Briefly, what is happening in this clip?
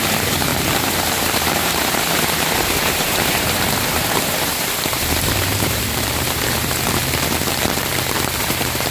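Heavy rain pouring down on saturated ground and flowing runoff water, a steady, even hiss.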